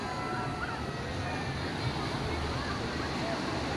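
Ocean surf breaking over rocks at the shoreline: a steady rush of waves, with faint voices of people on the beach scattered through it.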